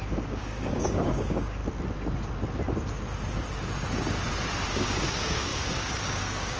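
Road traffic: a steady low rumble of vehicle engines and tyres, turning hissier about halfway through.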